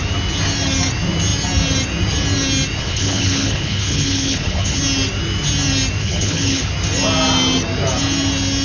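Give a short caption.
Small electric grinding pen buzzing steadily as its spinning bit grinds the metal plate of an iPhone 7 Home button.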